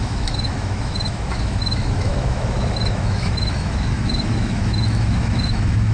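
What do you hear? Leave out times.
Steady, evenly spaced high chirps from an insect.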